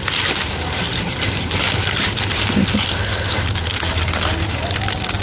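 Corn leaves and husk rustling and crackling as hands grip a sweet corn ear and work it loose from the stalk: a stream of small, irregular dry crackles.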